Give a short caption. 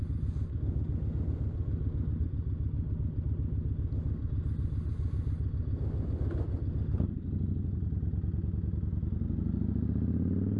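2008 Yamaha Raider's 113-cubic-inch V-twin running at a steady cruising pace through its debaffled stock exhaust.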